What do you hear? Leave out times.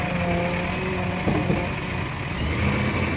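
Diesel engine of a JCB 3DX backhoe loader running steadily.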